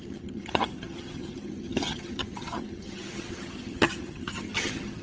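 Light rustling and crackling of a garment and its packaging being handled, with scattered sharp crackles, the loudest about three and a half seconds in, over a faint steady hum.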